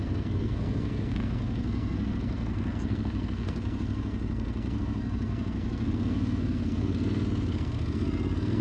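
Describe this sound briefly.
Adventure motorcycle engine running steadily at low trail speed, heard from the rider's own bike, with a few light clicks and rattles over rough ground.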